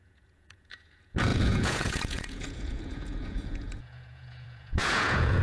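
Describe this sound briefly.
Explosive blast hitting glazed windows.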